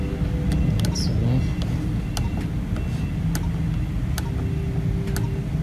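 Printer control-panel buttons being pressed: several short, sharp clicks spaced irregularly about half a second to a second apart, as the menu is stepped through. They sit over a louder, steady low rumble with shifting engine-like tones, like road traffic.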